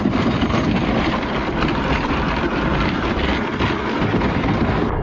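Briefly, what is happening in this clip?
Fibreglass dinghy hull dragged over a rough stone slipway: a loud, continuous grinding rumble.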